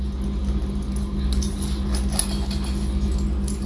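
Metal coins sewn onto the chest panel of a traditional dress, jingling and clinking against each other as the garment is fastened and adjusted on the wearer. A steady low hum runs underneath.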